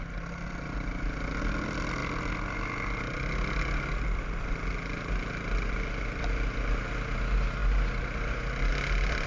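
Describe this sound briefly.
Quad bike (ATV) engine running steadily at cruising speed, its note stepping up and down a few times.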